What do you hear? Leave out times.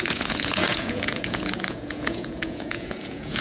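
Plastic Fini Deli Jelly candy bag crinkling as it is handled and turned over in the hand.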